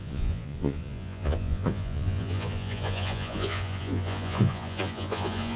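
A small hooked snook splashing and thrashing at the water's surface beside a boat as it is reeled in, louder in the second half, with scattered knocks of handling on the boat. A steady low boat-motor hum runs underneath.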